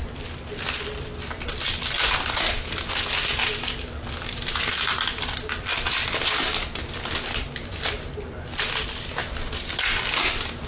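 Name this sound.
card pack wrapper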